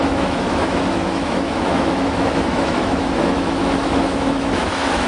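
Steady drone of a large ferry's engines with a constant hum, heard from on board.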